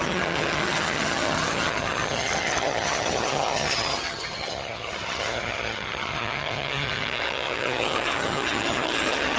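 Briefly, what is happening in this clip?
Dassault/Dornier Alpha Jet's twin Larzac turbofans running on a landing approach.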